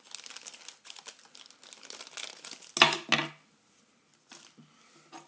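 Crinkling of a foil blind-bag wrapper and its plastic inner bag being handled and pulled open, in quick crackles. A brief loud voice-like sound about three seconds in, then fainter rustles.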